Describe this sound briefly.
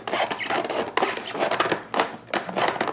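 Scraping, rubbing and small clicks as a tachometer gauge is worked into a tight opening in a Datsun 280Z dash from behind, with the corrugated plastic wire loom rustling as it is handled.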